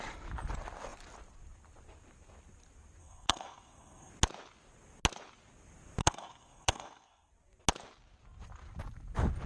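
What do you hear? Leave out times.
Pistol fired again and again: single shots and quick pairs, with strings of rapid shots late on, from the shooter's own position. Between the strings come stretches of rushing noise.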